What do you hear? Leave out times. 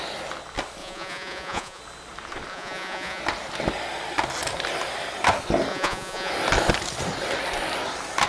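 Numatic Henry canister vacuum running as its floor tool works over a carpet strewn with pennies and crumbs, with a steady suction noise and many sharp clicks and rattles as debris and coins are picked up or knocked about.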